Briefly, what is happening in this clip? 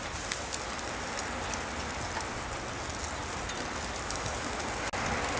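Whole hearts sizzling on the grate of a charcoal kettle grill over open flames: a steady hiss with scattered sharp crackles and pops from the burning coals.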